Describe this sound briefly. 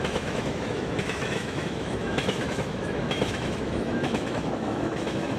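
Double-stack intermodal container well cars of a freight train rolling past: a steady, loud rumble of steel wheels on the rails, with scattered clacks and a thin squeal that comes and goes.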